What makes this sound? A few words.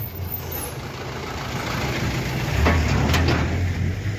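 vehicle engine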